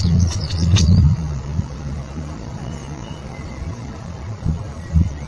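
Gusty wind buffeting the microphone, strongest in the first second and a half and then easing, with small birds chirping briefly near the start and a few faint calls later.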